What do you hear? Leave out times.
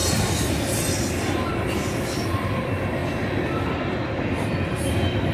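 Double-stack intermodal well cars rolling past on a curve, a steady rumble of wheels on rail, with some faint high wheel squeal at times.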